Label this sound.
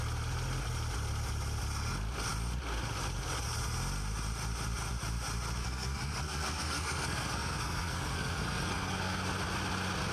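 truck engine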